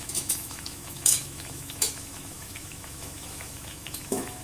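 Oil sizzling steadily as methi dough rounds deep-fry in an iron kadai, with a handful of sharp metal clinks from a steel utensil against the pan.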